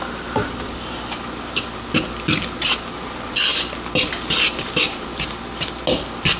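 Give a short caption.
A fork stirring broth into flour and shortening in a bowl, scraping and clicking against the bowl's sides in irregular strokes as the dumpling dough comes together.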